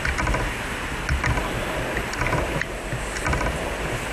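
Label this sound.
footsteps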